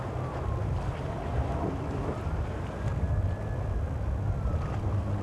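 Quad outboard engines of a Cigarette center-console boat running at speed, a steady low drone. A faint higher whine rises and falls twice.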